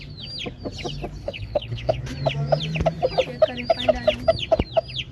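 Busy chirping of many birds: short, high, falling peeps repeating several times a second, joined in the middle by a quick run of lower clucks. A single knock sounds about four and a half seconds in.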